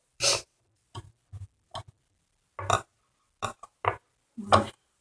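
Small plastic Lego minifigure parts handled and pressed together close to the microphone: a run of about nine short, irregular clicks and knocks, the loudest near the end.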